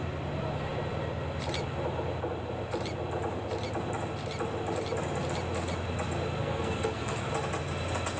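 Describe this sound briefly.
TransPennine Express Class 68 diesel locomotive, with its Caterpillar V16 engine, running past with a steady, loud low drone.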